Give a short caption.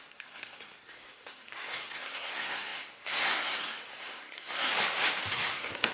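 Fabric cat play tunnels rustling and crinkling in irregular bursts as a cat scrambles through them and a person shifts them about.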